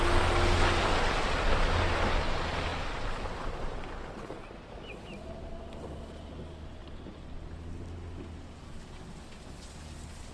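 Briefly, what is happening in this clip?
An SUV being driven off-road into the bush: its engine running with tyres rolling over rough ground and dry brush.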